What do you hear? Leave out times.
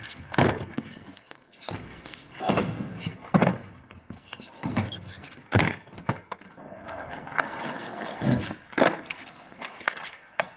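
Skateboard wheels rolling over rough asphalt, broken by about seven sharp wooden clacks of boards popping and landing during flatground tricks.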